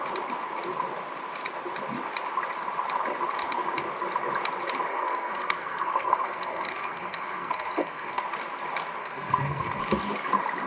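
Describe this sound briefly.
Underwater audio through a camera housing: a steady hiss and hum with faint scattered clicks.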